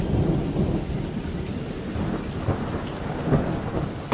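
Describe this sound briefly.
Thunderstorm: rolling thunder over steady rain.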